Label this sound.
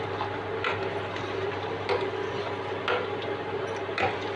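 spoon and pot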